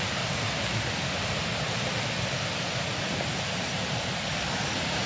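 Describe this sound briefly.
Steady rushing of running water from a forest stream.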